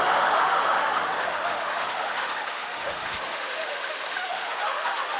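Studio audience applauding and laughing in a laugh break after a punchline. It is loudest at the start, then slowly dies down.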